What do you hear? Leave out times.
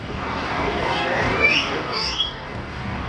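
Street traffic.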